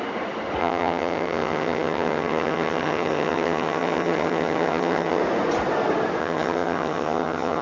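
A MAX light-rail train arrives at an underground platform, its wheels rumbling on the rails. A thin whine falls slowly in pitch as the train brakes and slows, with a few light clicks from the wheels and track.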